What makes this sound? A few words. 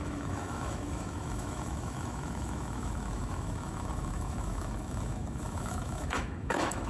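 skateboard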